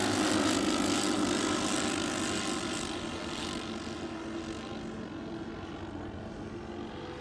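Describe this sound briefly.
The four propeller engines of a giant-scale radio-controlled Boeing B-17 model running in flight.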